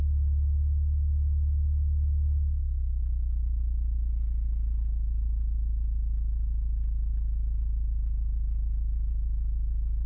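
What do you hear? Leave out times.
VW Golf 7R's turbocharged 2.0-litre four-cylinder heard at its tailpipes, running with a steady low note as the car rolls to a stop.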